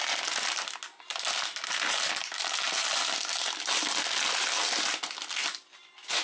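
Foil-lined plastic snack wrapper crinkling and crumpling as it is opened and handled, a dense rustle that stops about five and a half seconds in, followed by a couple of brief rustles near the end.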